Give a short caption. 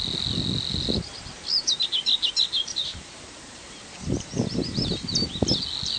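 Savi's warbler singing.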